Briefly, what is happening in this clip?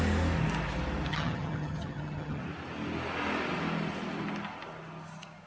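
A passing motor vehicle.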